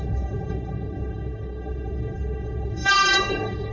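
A train sounds one short toot about three seconds in, over a low, steady rumble.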